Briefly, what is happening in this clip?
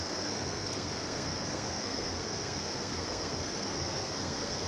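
Whitewater river rapids rushing steadily, an even roar of water with a constant high hiss over it.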